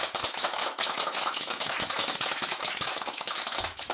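Crowd applause: many hands clapping densely and steadily.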